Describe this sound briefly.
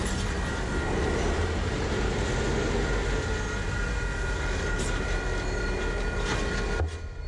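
A freight train rolling slowly over a road crossing, its wheels rumbling and clattering.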